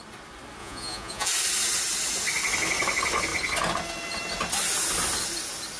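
Pneumatic door gear of a Hiroshima Electric Railway 570-type tram hissing loudly for about three seconds as the folding exit door closes, with a rapidly beeping buzzer partway through and a knock as the door shuts.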